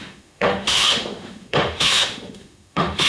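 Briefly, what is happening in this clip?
Low-angle bevel-up hand plane, its iron fitted with a steep bevel for an effective cutting angle of about 70 degrees to avoid tear-out on difficult grain, shaving the face of a partially air-dried Atlantic cedar board.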